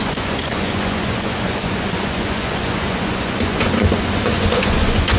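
Scattered light clicks and taps of a screwdriver and small metal and plastic parts being handled on an opened VCR chassis during reassembly. There is a quick cluster in the first second and a few louder clicks around four seconds in.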